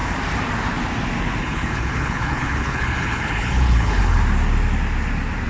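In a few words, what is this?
motorcycle engine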